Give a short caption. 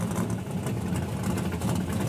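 Loud V8 muscle car engines running and revving as cars pull away.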